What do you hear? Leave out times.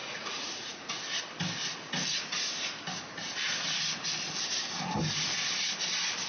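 Paintbrush bristles swishing back and forth over bare softwood boards, spreading a liquid wood finish in many short strokes.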